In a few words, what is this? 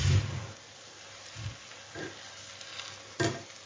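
frying eggs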